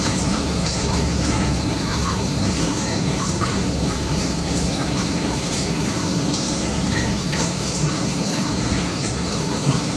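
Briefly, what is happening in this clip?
Reef aquarium's water circulation: steady trickling and dripping water over a low, steady pump hum.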